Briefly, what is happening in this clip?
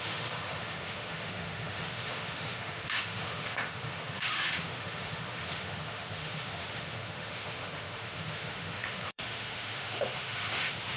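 Rice cooking in oily broth in a large pilaf kazan, bubbling and sizzling steadily.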